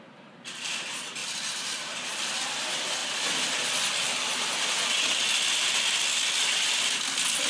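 FRC competition robot's electric drive motors and gearboxes whirring, with metal parts rattling, as it drives over carpet. The sound grows louder as the robot approaches and cuts off suddenly when it stops.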